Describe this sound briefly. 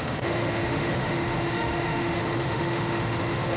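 Steady, loud cabin noise of a Mi-8 helicopter in flight: its twin turboshaft engines, rotor and gearbox, with a steady high whine on top.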